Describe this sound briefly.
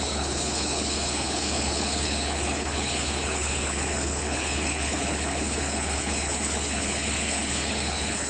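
CNC drilling machine milling the edge of a steel plate.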